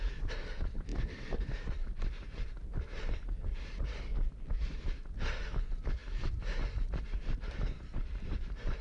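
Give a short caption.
Running footsteps and brushing of clothing or branches, with the irregular knocks of a body-worn camera jostling at every stride, over a heavy low rumble of wind on the microphone.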